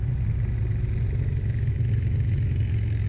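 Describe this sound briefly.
Harley-Davidson Road Glide's V-twin engine running at steady cruising speed, heard from the bike itself, with wind and road noise over it. The engine note shifts a little up and down over the ride.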